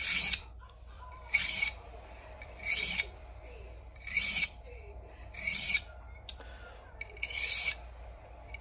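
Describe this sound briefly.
Kitchen knife blade stroked across the coarse side of a sharpening stone oiled with mineral oil.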